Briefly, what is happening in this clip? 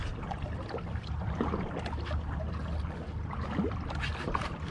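Kayak paddle dipping and splashing in calm river water in an uneven stroke rhythm, with drips and trickles off the blade and scattered light knocks.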